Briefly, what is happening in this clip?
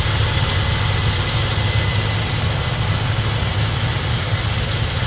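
Case IH 8250 combine running steadily under load as it harvests corn and unloads grain through its auger into a grain cart, with the tractor pulling the cart alongside.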